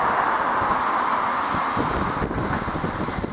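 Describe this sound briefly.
Airbus A320-232's IAE V2500 jet engines on final approach, growing louder as the airliner nears.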